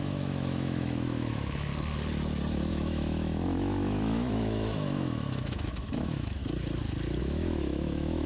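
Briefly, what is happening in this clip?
Enduro motorcycle engine ridden hard off-road, its pitch climbing and dropping back over and over as the throttle is opened and closed, with some rattling of the bike over rough ground.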